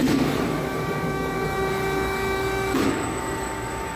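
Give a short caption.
Fellows 10-2 gear shaper running under power: a steady mechanical hum of its drives.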